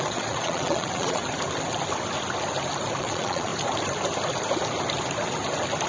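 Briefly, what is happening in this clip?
Shallow stream running steadily: a constant rush of flowing water with fine trickling splashes through it.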